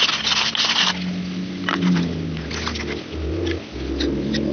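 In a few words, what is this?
sandpaper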